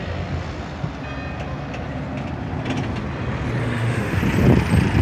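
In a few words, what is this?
bus engine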